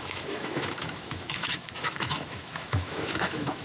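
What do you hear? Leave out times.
Hands handling a radio-controlled truck and rummaging for its parts: a run of light clicks, taps and rustles.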